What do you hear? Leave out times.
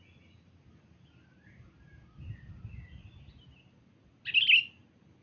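Sooty-headed bulbuls calling.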